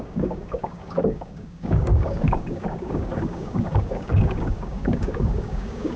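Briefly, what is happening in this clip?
Water lapping against a small boat.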